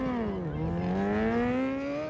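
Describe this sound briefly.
A drag-race vehicle's engine, loud, held at high steady revs.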